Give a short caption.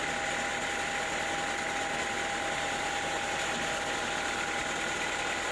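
Band sawmill running steadily: a continuous machine drone with a couple of high, steady whining tones, no change in speed or load.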